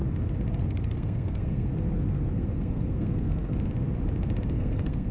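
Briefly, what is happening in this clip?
Airbus A319 cabin noise on final approach: the steady low rumble of the jet engines and the airflow over the wing and extended flaps.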